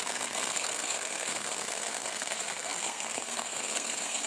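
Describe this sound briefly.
TNT Rain Dance fountain firework burning: a steady hiss of spraying sparks with dense crackling throughout.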